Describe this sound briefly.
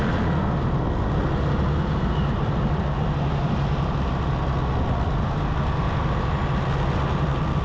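Steady engine and wind rumble from a moving motorcycle in road traffic.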